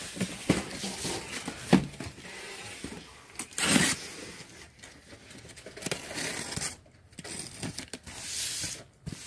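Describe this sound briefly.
Cardboard boxes and plastic-windowed toy packages being handled: scattered knocks, rustles and scrapes.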